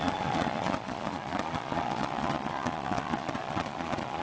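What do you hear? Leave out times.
Handball crowd in a sports hall cheering and shouting.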